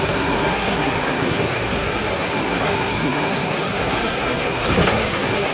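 Steady interior noise of a 2012 NABI 40-SFW transit bus on the move, heard from a seat near the rear, where its Cummins ISL9 diesel engine sits, with a faint steady high whine. A single brief thump about five seconds in.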